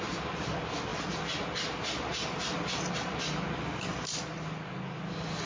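Steel scissors snipping off a crochet yarn tail, with a quick run of light clicks and rustles as the finished piece is handled. One sharp click, the loudest sound, comes about four seconds in.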